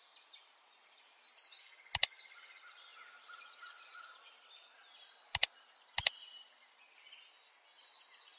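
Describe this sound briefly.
Birds chirping and trilling in repeated short phrases over a faint hiss.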